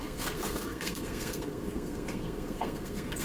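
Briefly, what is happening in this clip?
Eating sounds at a table: scattered small clicks and crackles of chewing and handling food.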